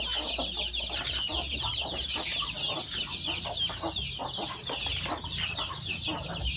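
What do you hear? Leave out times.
A flock of chicks peeping continuously in a dense high chorus, with hens clucking now and then underneath and a few louder calls standing out.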